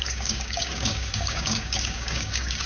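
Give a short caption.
Water from a tap running steadily and splashing over a steel knife blade and the hands rubbing it, into a ceramic sink.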